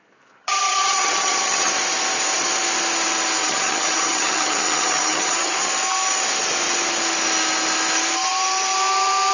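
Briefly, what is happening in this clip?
Angle grinder with a cutting disc, mounted on a sliding tile-cutter jig, cutting through a tile.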